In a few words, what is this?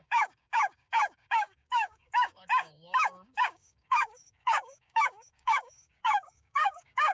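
dog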